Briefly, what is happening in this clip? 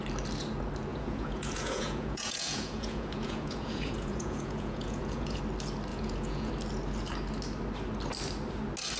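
Close-up eating noises as small sea snails are pulled off skewers and eaten: about five brief, sharp slurping and clicking bursts, spaced irregularly, over a faint steady hum.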